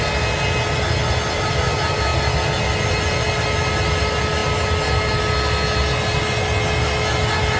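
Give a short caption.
Heat gun blowing steadily, a rush of air with a steady whine in it, drying freshly applied chalk paste.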